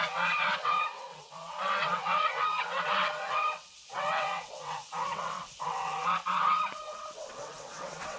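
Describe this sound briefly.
A group of geese honking, many loud calls overlapping, broken by a couple of short pauses.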